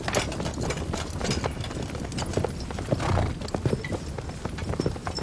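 Horse hooves clopping at a walk: a run of short, uneven knocks.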